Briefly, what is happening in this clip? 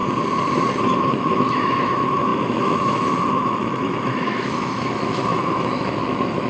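Steady hissing rumble of water heating in a glass beaker on a hot plate, on its way to the boil.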